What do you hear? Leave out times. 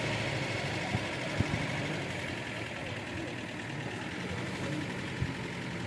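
Vehicle engine idling steadily, with a few faint knocks.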